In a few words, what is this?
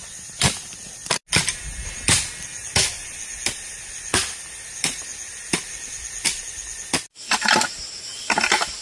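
hoe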